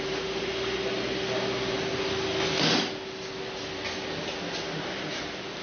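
A steady electric motor hum with a single loud, sharp clack about two and a half seconds in, after which the hum is fainter.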